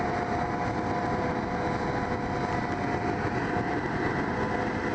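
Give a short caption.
CAT 660 water truck running while its PTO-driven water pump sprays from the spray heads: a steady loud rush of engine and spraying water, with faint steady whining tones over it.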